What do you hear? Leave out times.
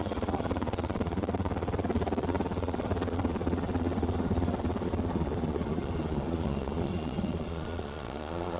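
NH90 NFH naval helicopter flying by, its twin turboshaft engines and rotor running with a steady, rapid rotor beat.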